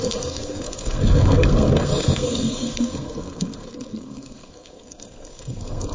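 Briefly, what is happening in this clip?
Underwater sound of a scuba diver breathing through a regulator.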